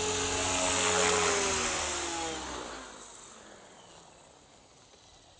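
RJX Vectron 520 radio-controlled helicopter's motor and rotor running steadily, then spooling down. From about one and a half seconds in, the pitch falls and the sound fades away as the rotor winds down with the model sitting on the ground.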